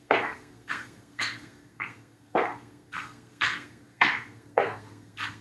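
Chair step-ups: sneakered feet stepping up onto a padded chair seat and back down to the floor, a steady run of soft thumps about two a second.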